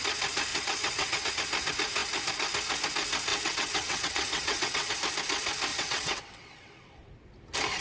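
Starter motor cranking a common-rail diesel engine with an even rhythmic pulsing from the compression strokes, without firing; it stops about six seconds in and cranks again about a second and a half later. The cranking is to push air out of the fuel system through the open injector return lines.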